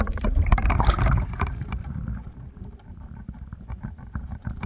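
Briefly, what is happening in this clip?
Water rushing and gurgling over the housing of a small camera being reeled in underwater on a basket-fishing rig.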